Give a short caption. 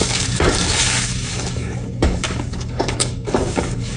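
A cardboard retail box being opened by hand.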